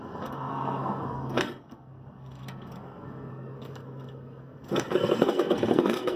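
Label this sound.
motorcycle engine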